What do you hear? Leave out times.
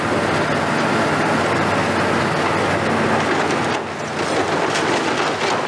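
Diesel engine and hydraulics of a KMC 400 long-front demolition excavator, built on a Hitachi ZX350, working steadily under load, with scraping and clattering of steel roof sheeting and trusses as its attachment tears at the roof structure.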